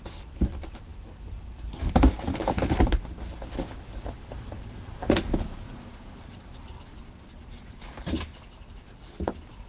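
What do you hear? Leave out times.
A cat playing inside a cardboard box, its paws scraping and batting at the cardboard and a chenille wand toy.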